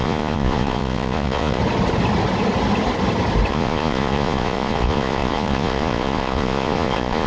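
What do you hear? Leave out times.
Steady rain and a car's engine running, heard from inside the car's cabin.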